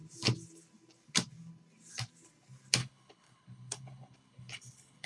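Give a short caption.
Stiff Bowman Chrome football cards being handled and flipped one at a time.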